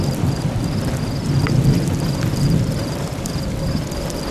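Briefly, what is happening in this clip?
Distant thunder rumbling low and unevenly, mixed with wind noise.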